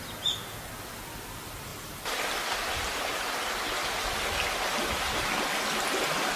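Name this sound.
running water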